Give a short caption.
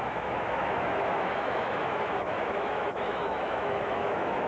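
Basketball arena crowd giving a steady din of many voices throughout play.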